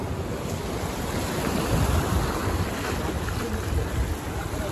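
Sea waves washing, with wind rumbling on the microphone.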